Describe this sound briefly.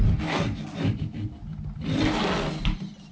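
Graphite pencil scraping along the edge of a metre ruler as it draws a line on marine vinyl, in several separate scratchy strokes.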